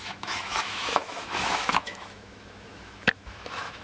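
Hands handling a cardboard box and a small stainless-steel atomizer: rustling and scraping with a few light knocks for about two seconds, then quieter, with one sharp click a little past the middle.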